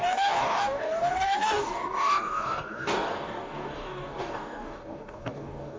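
Emergency-vehicle siren wailing in repeated rising sweeps, cut off about two and a half seconds in by the sharp bang of a car collision. After it, steady traffic noise with a couple of faint knocks.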